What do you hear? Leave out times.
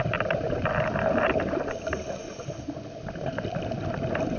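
Scuba diver's breathing through a regulator, heard underwater.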